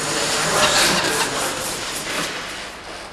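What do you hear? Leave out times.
Car front wheel being steered on an MOT turn plate as the steering is turned toward full lock.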